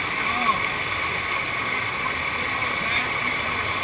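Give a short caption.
Steady rushing of river whitewater pouring over a rock ledge into a standing wave.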